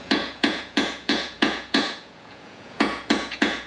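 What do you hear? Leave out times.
Sharp metal-on-metal strikes from a hand tool worked against a manual transmission case.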